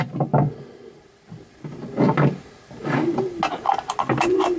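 Handling noise from an opened electric drill and its loose parts on a concrete floor: scattered clicks and knocks, with two short humming sounds that rise and fall in pitch in the second half.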